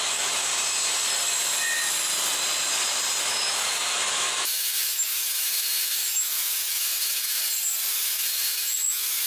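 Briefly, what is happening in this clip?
Compact table saw running and cutting through softwood boards, a loud steady whine in several spliced takes.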